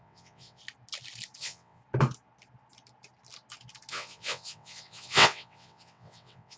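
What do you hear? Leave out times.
Trading cards and their packaging handled by hand: bursts of crinkling, rustling and clicks.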